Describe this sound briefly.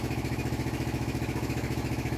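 Engine of a brick-making machine running steadily at constant speed, a continuous even hum.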